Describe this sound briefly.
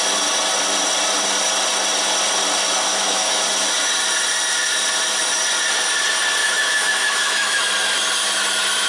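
EMCO BS-2 band saw running steadily and ripping an oak board fed along the fence.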